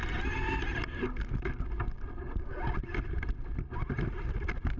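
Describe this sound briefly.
Electric motor and drivetrain of a Traxxas E-Revo RC truck whining, the pitch repeatedly sweeping up and down as the throttle is worked, heard from a camera mounted on the truck, with heavy wind and tyre rumble.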